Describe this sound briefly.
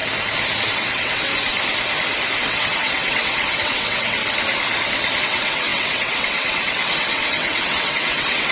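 Band sawmill running steadily, its blade cutting lengthwise through a teak log, with a steady high-pitched whine over the machine noise.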